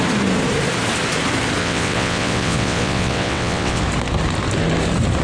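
Heavy rain pattering on the clear plastic windscreen of a VELTOP bicycle rain canopy, heard from beneath it, with a few sharper drop hits in the last couple of seconds.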